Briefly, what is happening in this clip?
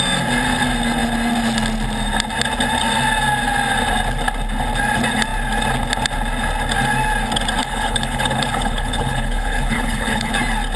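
Off-road race buggy's engine heard onboard, running hard with its pitch rising and falling again and again as the throttle comes on and off over the dirt track. Short knocks and rattles from the rough ground run through it.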